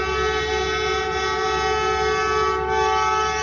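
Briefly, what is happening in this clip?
Vietnam Railways diesel locomotive air horns sounding a chord in a series of long blasts with short breaks.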